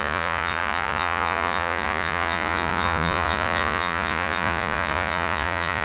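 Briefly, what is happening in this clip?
Calgary C-Train light rail vehicle, a Siemens-Duewag U2, running on the adjacent track as it approaches and passes close by.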